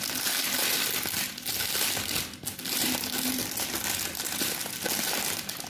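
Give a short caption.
Plastic packaging crinkling and rustling as hands unwrap and handle an LED string light.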